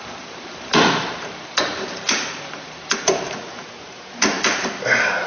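A pocket screwdriver prying at the dirt-jammed plastic release tab of a GMC Sierra's EVAP vent solenoid: a short ringing ping at the start, then a handful of sharp, irregular plastic clicks and scrapes as the tab is worked.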